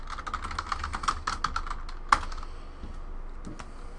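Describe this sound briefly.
Typing on a computer keyboard: quick, irregular runs of faint key clicks with a couple of short pauses.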